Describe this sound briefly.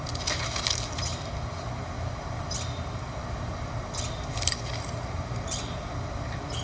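Forest ambience through a nest webcam's microphone: a steady low hum under many short, high chirps from small birds, scattered throughout.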